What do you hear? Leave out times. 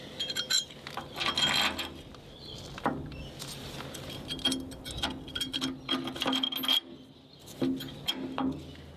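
Irregular light metal clinks and scrapes as a bolt-on anode, its bolt and nuts are handled and fitted against a steel keel.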